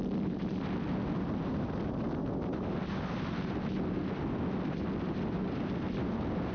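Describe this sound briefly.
First-generation Suzuki GSX1300R Hayabusa's inline-four engine running at a steady pitch at motorway speed, under heavy wind rush on the microphone.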